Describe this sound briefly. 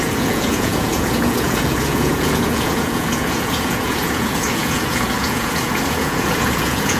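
Steady rush of running tap water.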